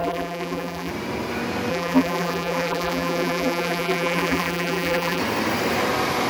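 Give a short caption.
Gillig low-floor transit bus pulling away close past, its engine running with a steady drone and faint whining tones that come and go.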